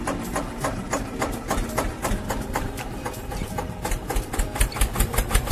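Tractor engine running with an even chugging beat, which grows louder and more pronounced for the last two seconds.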